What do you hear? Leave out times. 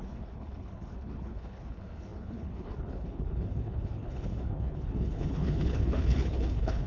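Steady low rumble of a Volvo B11R coach's diesel engine and tyres on the road, heard from inside the cabin while it drives.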